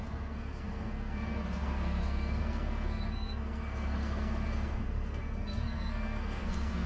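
Dennis Elite+ refuse truck reversing, its diesel engine running with a steady low rumble heard from the cab and its reversing alarm beeping repeatedly, about once a second.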